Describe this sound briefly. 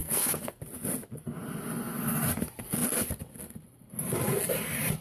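Folding knife blade slicing through the packing tape on a cardboard mailing box, with irregular scraping, rustling and small clicks of tape and cardboard as the flaps are worked open.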